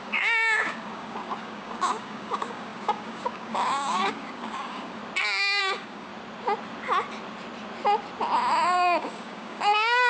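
Newborn baby crying in short wails, with small whimpers and gasps between them. The cries grow longer toward the end.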